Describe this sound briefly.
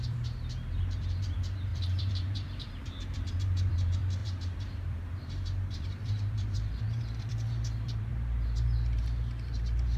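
Rapid, dry, rattling chatter of high clicks, coming in runs: typical of a house wren calling. Under it runs a steady low rumble.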